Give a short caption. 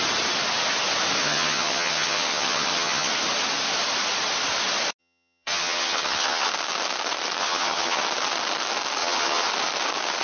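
Torrential rain pouring down in a steady, dense hiss.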